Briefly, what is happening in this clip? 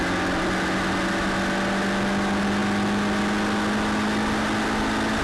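FLGB F4 single-seater race car's engine under way, heard from the car itself over a steady rushing hiss.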